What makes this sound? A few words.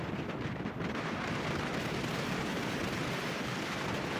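wind noise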